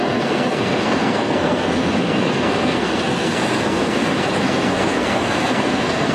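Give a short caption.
Covered hopper cars of a freight train rolling past close by: a steady loud rumble and clatter of steel wheels on the rails.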